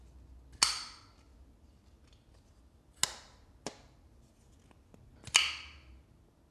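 Petrified Fish PF P08 folding knife being flipped open and snapped shut: five sharp metallic clicks as the blade swings and locks, the loudest one, about a half and five seconds in, each with a short ring.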